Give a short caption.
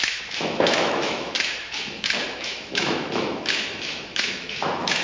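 A run of hard knocks and thuds, each ringing on briefly: a few spaced strikes.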